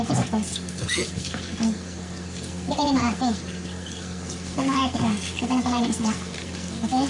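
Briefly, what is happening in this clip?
Kitchen tap running into a stainless steel sink as a whole fish is rinsed under it by hand, with a steady low hum underneath.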